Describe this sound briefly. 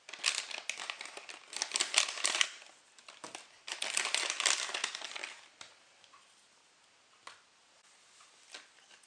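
Plastic blind-bag packet being torn open and crinkled in the hands.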